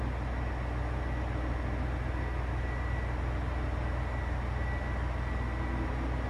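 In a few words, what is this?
diesel railcar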